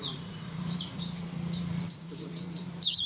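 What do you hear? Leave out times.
Selendang biru songbird singing loudly.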